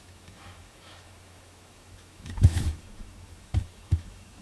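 Handling noise on the camera microphone as the cat's face and fur rub against it: a loud rustle about two and a half seconds in, then two dull thumps.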